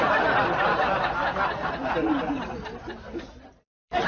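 Murmur of many voices chuckling and chattering, like an added laugh track. It drops out abruptly for a moment near the end, then comes back.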